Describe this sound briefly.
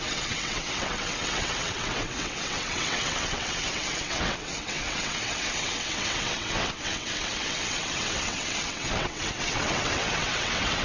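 3 kW fiber laser cutting machine cutting steel tube and sheet: a loud, steady hiss from the gas jet at the cutting head, with irregular crackles.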